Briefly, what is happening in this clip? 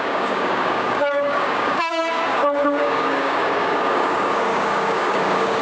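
Class 66 diesel freight locomotive, with its EMD two-stroke V12 engine, passing close with a steady drone.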